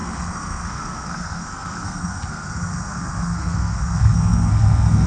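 Insects chirring in a steady, high, pulsing chorus. A low hum swells up about four seconds in.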